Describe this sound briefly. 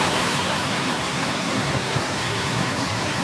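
River rapids rushing.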